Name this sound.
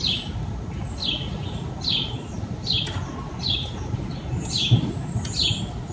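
bird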